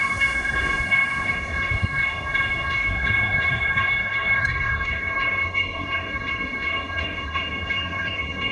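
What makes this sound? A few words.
crossing bell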